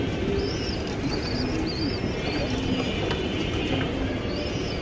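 Domestic pigeons cooing: a run of short, low coos, with faint higher chirping calls over them.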